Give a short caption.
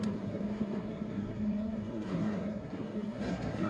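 Electric tramcar of the Manx Electric Railway running along the track, heard from inside its wooden cab: a steady whine from the traction motors and gears, with sharp clicks from the wheels over the rail joints.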